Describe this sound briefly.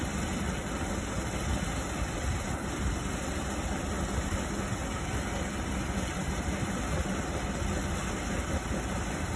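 Gas-engine ice auger on a sled-mounted frame running steadily under load as it drills a hole through lake ice.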